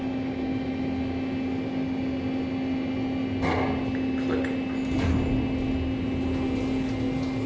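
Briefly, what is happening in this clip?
A KONE EcoDisc elevator runs with a steady hum and a constant held tone.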